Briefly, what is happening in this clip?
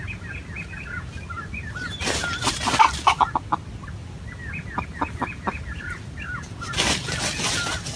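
Wild chicken clucking in long, fast runs of short clucks.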